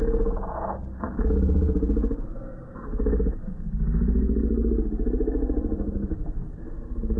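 Slow-motion audio pitched far down: low, drawn-out tones that bend slowly up and down, with a few dull knocks in the first half.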